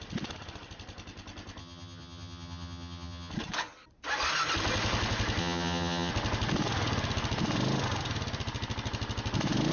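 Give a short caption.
Kawasaki KLR650 single-cylinder engine running through its stock exhaust, with a steady high-pitched chirp riding over the exhaust note.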